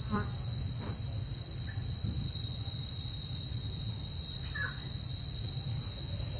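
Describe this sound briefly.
Steady chorus of insects: a continuous high-pitched ringing tone with a broader high hiss above it, over a low rumble.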